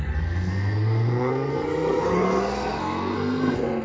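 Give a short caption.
Cars pulling away one after another, engines revving up through the gears and passing by. There are several rising runs, each broken by gear changes.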